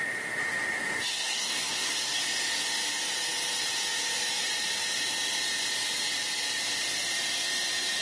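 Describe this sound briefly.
Stone profiling cutting machines running.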